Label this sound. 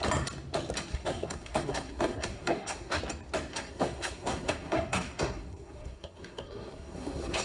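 metal tools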